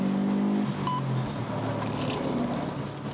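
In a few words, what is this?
car engine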